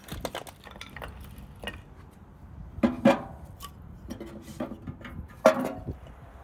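Split firewood sticks clattering and knocking against each other as they are stacked and dropped into a steel fire drum. The loudest knocks, about two and a half seconds in and again near the end, have a short metallic ring.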